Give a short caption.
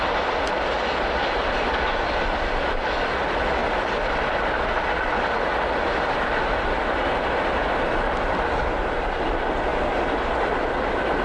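Long freight train of open gondola wagons rolling past, its wheels clattering steadily over the rail joints.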